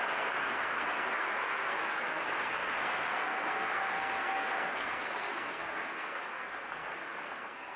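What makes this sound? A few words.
applause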